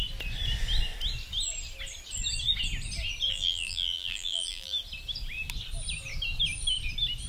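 Dense birdsong from many small songbirds, rapid chirps and trills overlapping without a break, with a common cuckoo calling its two-note "cuck-oo" faintly in the background about once a second. A low rumble runs underneath.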